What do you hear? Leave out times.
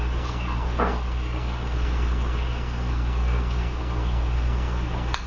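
Light clinks and taps of a small glass seasoning bowl and a basting brush against a roasting pan as seasonings are sprinkled over a whole raw chicken, over a steady low hum.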